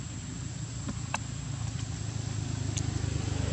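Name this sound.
insects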